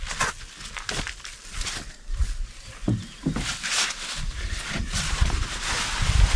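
Rustling and light knocks of a nylon carp cradle and weigh sling being handled and opened out, with a low wind rumble on the microphone in the second half.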